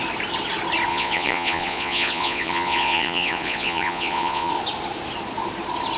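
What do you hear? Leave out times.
Bush ambience.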